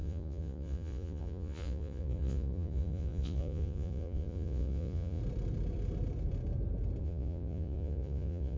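Supercat-class ferry's diesel engines droning steadily through the passenger cabin, a loud low rumble. A few short clicks come near the middle.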